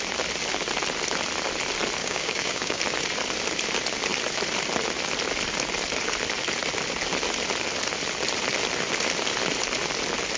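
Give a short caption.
Steady rain falling on a surface: an even hiss sprinkled with many small raindrop taps, unchanging throughout.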